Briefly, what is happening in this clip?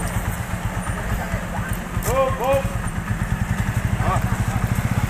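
Vehicle engines running in low gear on a steep hill climb, a steady low rumble, with people's voices repeatedly calling out over it.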